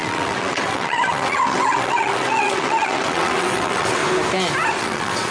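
A baby monkey giving a string of short, high, wavering cries, about ten of them, each bending up and down in pitch.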